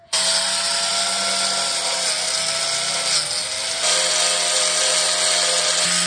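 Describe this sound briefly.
A bundle of steel wheel spokes clinking in a few short bursts.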